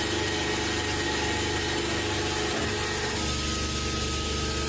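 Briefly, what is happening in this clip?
Cylinder boring bar running steadily as its cutter bores out a cylinder of a Nissan RB30 engine block.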